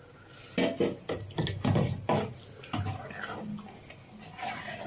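A long metal spoon stirring thick kheer in a large aluminium pot, clinking and scraping against the pot in irregular knocks as the added sugar is stirred in.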